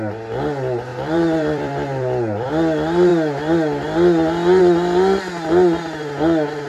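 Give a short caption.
Husqvarna 455 Rancher two-stroke chainsaw with a freshly fitted primer bulb running and being revved up and down repeatedly.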